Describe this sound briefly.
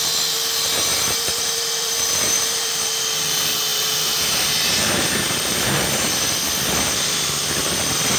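SKIL corded circular saw cutting through a sheet of plywood.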